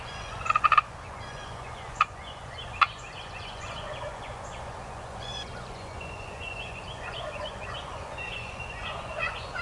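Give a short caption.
Wild turkeys calling, with other birds calling in the background.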